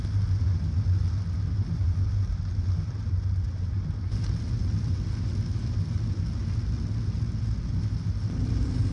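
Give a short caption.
A car driving on a rain-soaked road in heavy rain: steady rumble of tyres on the wet road, with the hiss of rain and spray.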